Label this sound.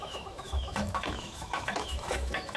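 poultry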